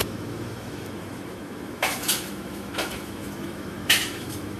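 Steady hum of Panasonic split air-conditioner outdoor units running, broken by several sharp clinks and knocks. The loudest knock comes about three-quarters of the way through.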